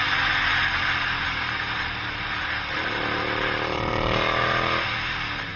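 Motorcycle riding at speed as heard from a helmet-mounted camera: steady wind noise over the microphone with the engine running underneath. The engine note is clearest from about three seconds in and falls away after about five seconds.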